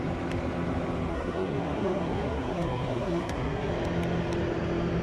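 Bow-mounted electric trolling motor running with its prop engaged, a steady, even-pitched motor hum over a low rumble.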